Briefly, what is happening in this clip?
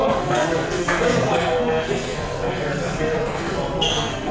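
Table tennis balls clicking off bats and bouncing on the tables in irregular rallies across several tables, ringing in a large hall, with people talking in the background.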